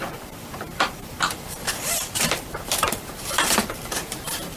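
A handful of irregular light clicks and ticks from a small 2 mm Allen hex driver working a screw out of the rudder hinge of a foam RC airplane, with the tool knocking against the parts as it is handled.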